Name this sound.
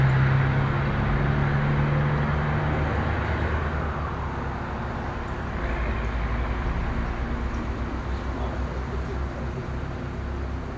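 truck engine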